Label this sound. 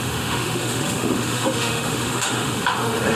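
room tone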